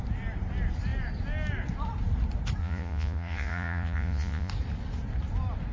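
Outdoor park ambience with a steady low rumble of wind on the microphone, a run of short rising-and-falling calls in the first couple of seconds and again near the middle, and a few sharp clicks.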